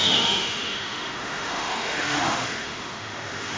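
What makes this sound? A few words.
traffic ambience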